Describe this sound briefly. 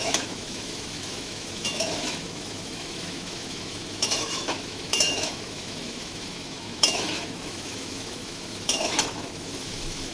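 A spatula scrapes and knocks against a steel wok as noodles are stir-fried.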